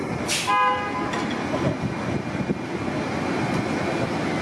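A short vehicle horn toot, about half a second long, just under a second in, over the steady street noise of an electric trackless trolley bus moving along the street.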